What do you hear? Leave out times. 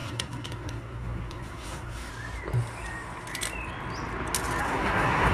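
Light metallic clicks and taps of small hand tools working at a pitbike engine's valve adjuster, over a low steady hum.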